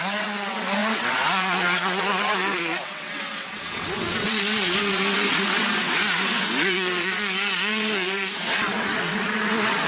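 Suzuki motocross bike engine revving hard, its note rising and falling over and over as the throttle is opened and closed, with a brief quieter dip about two and a half seconds in. A steady low hum runs underneath.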